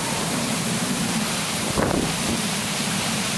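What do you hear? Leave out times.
Heavy downpour in strong wind: a steady, loud hiss of rain.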